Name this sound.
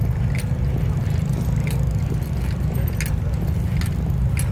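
footsteps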